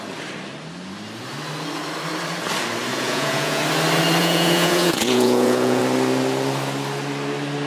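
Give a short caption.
Rally car coming flat out down a gravel road and passing close by.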